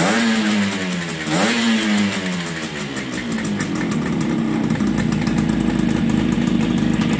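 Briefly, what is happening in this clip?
1964 Yamaha YDS3's 250cc two-stroke twin engine idling steadily.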